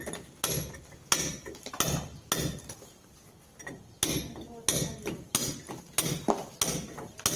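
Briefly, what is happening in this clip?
Hammer striking a steel chisel, chipping out a groove in a brick wall to chase a channel for wiring.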